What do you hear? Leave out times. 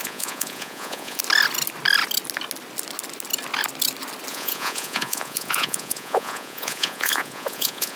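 Hoof trimming shears snipping a goat's overgrown hoof wall: a long run of irregular, sharp snips and clicks.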